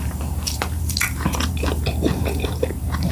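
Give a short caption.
Close-miked eating sounds: a person chewing and swallowing oat fufu with bitterleaf soup, many small mouth clicks and smacks over a low steady hum.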